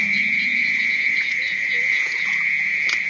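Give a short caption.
Night insect chorus, crickets, giving a steady high-pitched drone.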